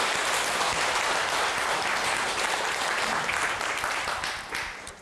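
Audience applauding, fading out near the end.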